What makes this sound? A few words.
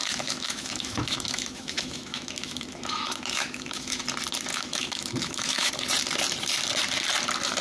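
pack wrapper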